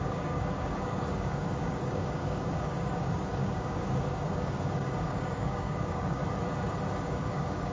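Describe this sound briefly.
Steady background hum and hiss of the workbench room, with no distinct events.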